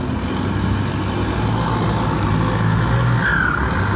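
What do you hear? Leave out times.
Farm tractor engine running steadily as its front loader works, mixed with gusty storm wind rushing across the microphone.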